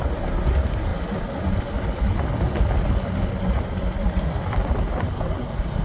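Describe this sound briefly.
A rail speeder cart's small engine running steadily as the cart rolls along old track, with its steel wheels rattling on the rails.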